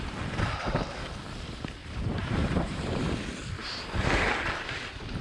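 Wind buffeting the microphone of a camera carried by a skier moving downhill, a gusty rumble that swells and dips, over the hiss of skis sliding and carving on packed snow. A louder hissing swell comes about four seconds in.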